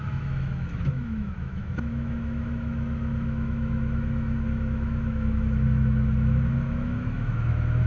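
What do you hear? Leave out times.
Tractor engine running, heard from inside the cab.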